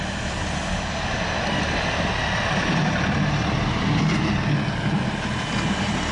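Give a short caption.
The diesel engine of an LS compact tractor runs steadily as the tractor pushes snow with its front loader bucket.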